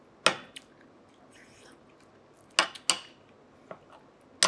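Metal spoon clinking and scraping against a small gratin dish while stirring through a scallop gratin: a handful of sharp clinks, the loudest about half a second in, a pair near three seconds and one near the end.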